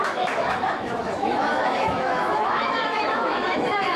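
Indistinct chatter of many voices with no single clear speaker.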